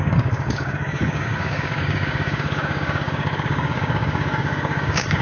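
A small engine running steadily at idle, with a single sharp click a little after four and a half seconds in.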